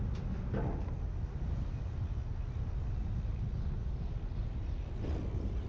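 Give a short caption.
Wind buffeting a helmet-mounted action camera's microphone while cycling: a loud, steady low rumble.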